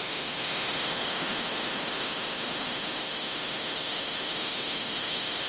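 Brass pressure relief valve on a small homemade steam boiler blowing off steam in a steady hiss. It is stuck open and not reseating, which the owner thinks is because it can't handle enough volume.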